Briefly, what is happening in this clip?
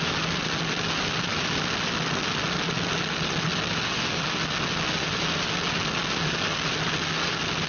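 Cessna 172N's four-cylinder Lycoming engine and propeller droning steadily in flight, heard from a camera outside the airframe with a strong rush of wind over it.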